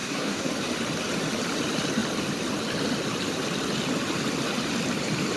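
Steady rush of a flowing creek, an even hiss of water with no distinct splashes or knocks.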